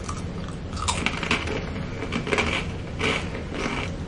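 Ring-shaped, crunchy pea-based Peatos chips being bitten and chewed: a run of irregular crisp crunches.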